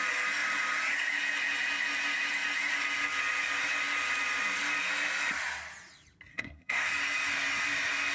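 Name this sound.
sander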